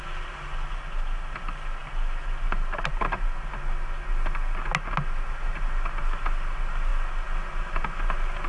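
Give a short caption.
Jeep running off-road: a steady low rumble.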